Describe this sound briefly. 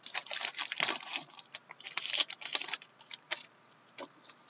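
Upper Deck Trilogy hockey trading cards flipped and slid against one another in the hands.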